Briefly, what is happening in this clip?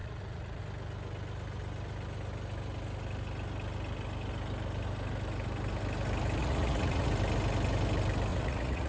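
Mitsubishi MRT-18DW crawler tractor's engine idling steadily.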